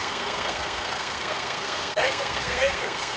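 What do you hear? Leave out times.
Heavy truck's diesel engine idling steadily.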